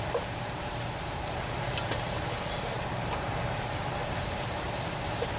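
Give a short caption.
Diced vegetables, bacon and scrambled egg sizzling in a nonstick pot as a wooden spoon stirs and scrapes through them, with a few sharp knocks of the spoon against the pot. The watery sizzle comes from the vegetables giving off moisture while the egg cooks through.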